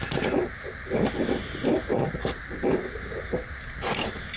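Fingers handling a small diecast model car: a sharp click just after the start, a string of soft brief rubbing sounds, and a few light clicks near the end.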